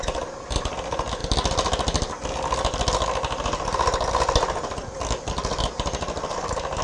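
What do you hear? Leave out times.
Scattered taps and knocks against the mixing bowl.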